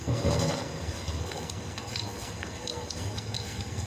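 Light, irregular metallic clicks and taps as the parts of a forklift starter motor are handled and fitted together by hand.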